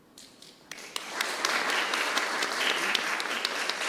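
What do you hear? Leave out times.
Audience applauding.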